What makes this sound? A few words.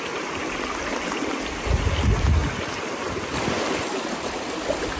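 stream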